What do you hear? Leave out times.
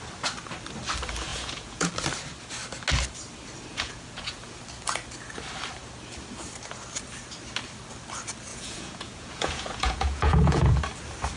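Scattered small knocks, taps and clicks of things being handled on a work table.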